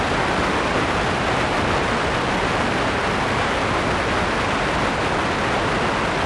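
Analog TV static: a steady, even hiss of noise, the sound that goes with a snowy, untuned picture.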